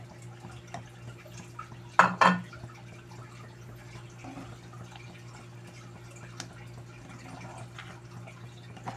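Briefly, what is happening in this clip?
Thick chocolate rice porridge simmering in a pot, with small bubbles popping and plopping.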